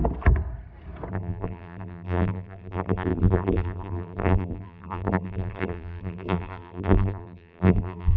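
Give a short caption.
Water slapping and splashing against a stand-up paddleboard right at the microphone, an irregular run of short knocks and splashes with heavy low thuds, as the paddle works in the shallow water.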